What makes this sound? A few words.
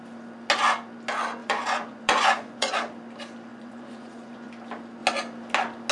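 spoon and skillet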